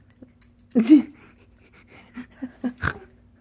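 Laughter: a loud breathy burst about a second in, followed by a string of short breathy laughs, with one short sharp sound just after three seconds. A faint steady hum runs underneath.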